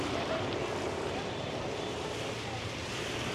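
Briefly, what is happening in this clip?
Steady rain mixed with the continuous noise of street traffic, with faint voices early on.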